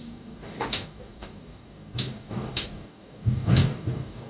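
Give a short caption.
Bonsai scissors snipping thin twigs off a leafless elm bonsai during light tip-pruning of the crown. There are about ten sharp clicks at irregular intervals, some with a soft low knock.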